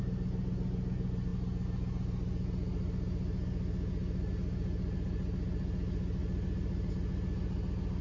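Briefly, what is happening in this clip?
Chevrolet Tahoe's V8 engine idling steadily just after being started, heard from beneath the truck by the exhaust pipe. The pipe's hole has been patched with FiberFix heat wrap, and no leak is seen.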